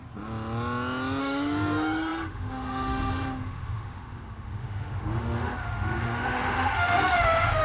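A Mk1 Mazda MX-5's engine revving hard, its pitch climbing and then breaking off several times at gear changes. Near the end the tyres squeal as the car slides through a bend.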